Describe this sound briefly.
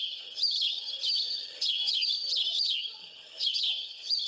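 A dense chorus of many small birds chirping rapidly and without pause.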